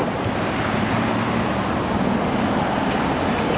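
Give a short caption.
City street noise with trams running on street track and road traffic passing.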